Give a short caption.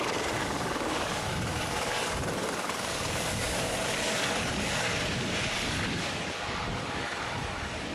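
Helicopters running at close range on a heliport.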